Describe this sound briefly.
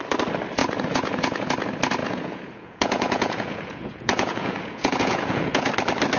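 Close-range automatic gunfire: Kalashnikov-pattern rifles and a belt-fed PK-type machine gun firing long, rapid bursts.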